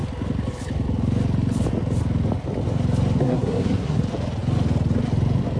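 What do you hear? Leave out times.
Motorcycle engine running while the bike is ridden slowly over a dirt track, heard from the rider's seat.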